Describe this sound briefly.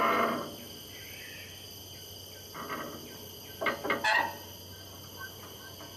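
Steady high-pitched drone of forest insects, with a few short knocks and clunks over it.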